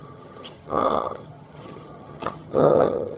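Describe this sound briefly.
A person's heavy breathing while climbing on foot.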